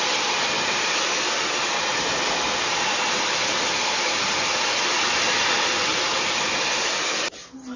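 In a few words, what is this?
hair dryer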